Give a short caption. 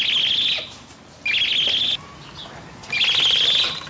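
A tribble toy's high, trilling chirps.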